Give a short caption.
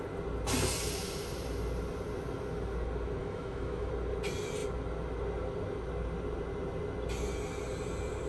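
Train toilet flushing: rinse water swirling around a stainless steel bowl, over the steady hum of the running train.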